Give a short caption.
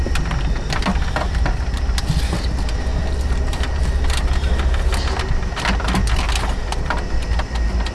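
Plastic dash bezel being pried and pulled loose by hand: irregular clicks, snaps and knocks of the trim and its retaining clips, with the ignition keys jingling against the column, over a steady low rumble.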